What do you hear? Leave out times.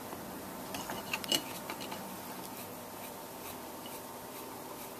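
Screwdriver turning out the screw inside an AR-15's pistol grip: faint, scattered small clicks and light metal scraping.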